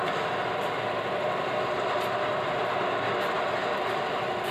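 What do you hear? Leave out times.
A 42-inch, 100 HP impact pulveriser (sawdust grinder) running, a steady loud mechanical noise.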